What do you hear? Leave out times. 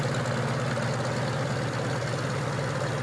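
A 1952 Cessna 195's Jacobs seven-cylinder radial engine idling steadily, with its propeller turning.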